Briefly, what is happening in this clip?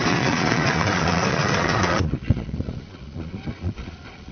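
A steam locomotive whistle blows two blasts, a chord of several close tones.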